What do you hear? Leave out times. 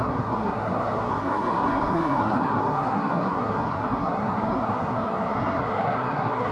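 British Airways Airbus A320-232's IAE V2500 turbofan engines on final approach, a steady jet noise as the airliner passes low overhead.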